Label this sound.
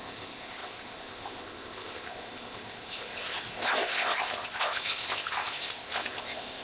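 water splashing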